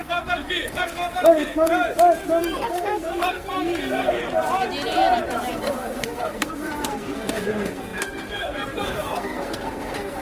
Souk de Bou Selsla, La Marsa, Tunisie - Balade entre les stands
Walk along the market